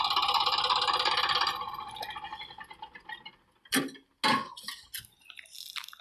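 Sonalika DI 35 RX tractor's diesel engine running with a fast, steady clatter that fades away about one and a half seconds in. Two sharp knocks follow about three and a half seconds in, then a few faint clicks.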